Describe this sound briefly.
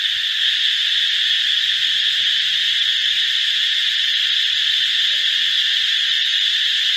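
Dense, unbroken chorus of insects.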